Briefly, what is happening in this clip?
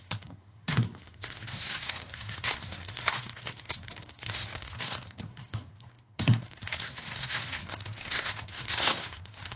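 Foil trading-card pack wrappers being torn open and crinkled, in repeated rustling bursts as cards are handled, with a couple of soft thumps.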